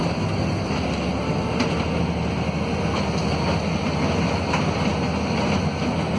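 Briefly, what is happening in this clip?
Volvo D7C six-cylinder diesel of a Volvo B7RLE city bus, heard from inside the passenger cabin, running under load over road noise.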